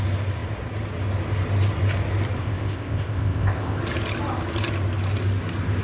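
Steady low machine hum with an even rushing noise, and a few light clicks and taps.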